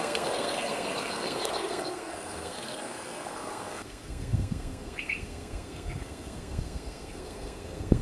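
Distant airliner jet engines rumbling steadily across the airfield, with small birds chirping. About halfway through it cuts to wind buffeting the microphone in low gusts, the strongest near the end, with a few more bird chirps.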